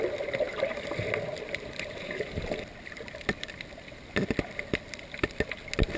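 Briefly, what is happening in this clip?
Muffled underwater sound through a GoPro's waterproof housing: a low wash of moving water with irregular sharp clicks and knocks.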